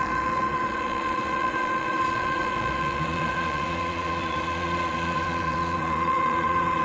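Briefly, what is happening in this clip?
KCP 52 m truck-mounted concrete pump running as its boom unfolds: engine and hydraulics with a steady high whine.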